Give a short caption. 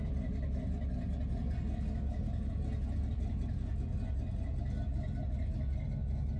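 A 1963 Chevrolet Bel Air's 409 big-block V8, freshly rebuilt and fitted with a Holley carburettor, running at a steady idle.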